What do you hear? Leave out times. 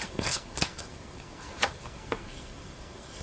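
A deck of oracle cards being shuffled and flicked in the hands.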